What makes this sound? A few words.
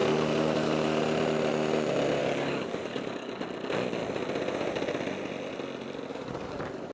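model airplane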